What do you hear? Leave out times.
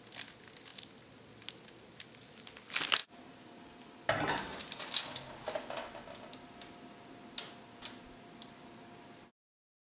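Cookie dough squeezed from a piping bag through a metal star tip onto a parchment-lined baking tray: soft squishing and crinkling of the bag and paper, with scattered light clicks.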